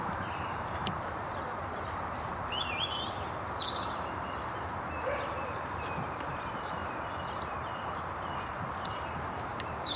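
Outdoor ambience: small birds chirping and calling now and then over a steady background hiss. The calls are loudest in flurries about three to four seconds in and again near the end.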